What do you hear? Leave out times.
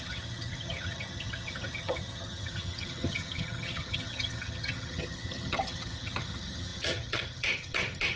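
Thin yogurt lassi trickling and dripping through a steel mesh sieve into a pot of curry masala.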